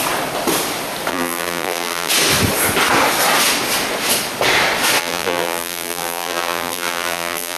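Footsteps on a hard floor, roughly two half a second in irregular runs, with the odd knock.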